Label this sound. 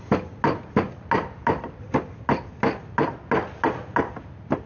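mortar and pestle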